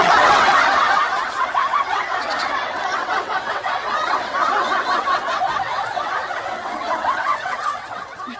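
A crowd of people laughing and shouting at once, many voices overlapping in a continuous din that starts suddenly and fades out just before the end.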